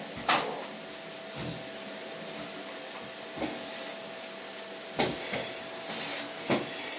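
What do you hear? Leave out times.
Vacuum cleaner running steadily with a thin whine, while the wand and nozzle knock and bump repeatedly as the floor is vacuumed.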